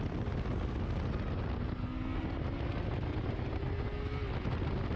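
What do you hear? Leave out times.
2019 Yamaha R6 inline-four sport bike engine at track pace, its pitch rising through the gears with brief breaks at the shifts.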